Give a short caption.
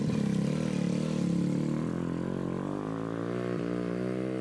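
Small motorcycle engines labouring loudly at high revs as the bikes struggle through deep mud.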